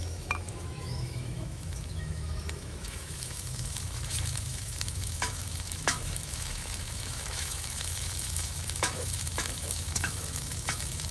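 Chopped onion, tomato paste and dried plums sizzling in hot oil in a wide steel pan, stirred with a wooden spatula. A steady hiss with scattered sharp clicks, more frequent in the second half.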